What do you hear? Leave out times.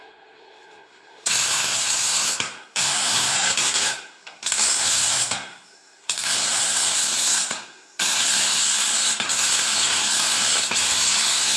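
MIG welder arc crackling as a steel patch is welded into rusted bodywork.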